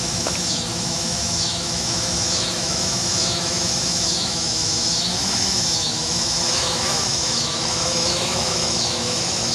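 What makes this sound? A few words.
insects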